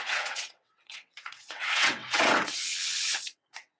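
Protective paper wrap being peeled and slid off a MacBook Air's aluminium body: two long rustling, rubbing swishes, the second one longer.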